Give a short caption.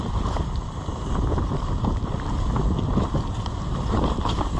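Wind rushing over the microphone of a camera on a mountain bike riding fast down a dirt singletrack, with tyres rolling on the dirt and frequent small knocks and rattles from the bike over the bumps.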